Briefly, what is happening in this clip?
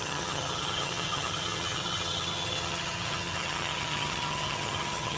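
Chaiyo ProPlus electric rice mill, driven by a 3.5 hp motor, running with grain passing through, heard as a steady noisy hiss.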